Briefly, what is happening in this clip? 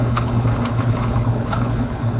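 A steady low machine hum, with scattered light clicks and taps from hand tools working on wiring and terminals.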